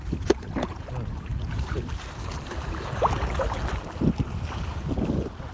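Water splashing and dripping as a wet fishing net is lifted and shaken out of shallow water, over a low rumble of wind on the microphone.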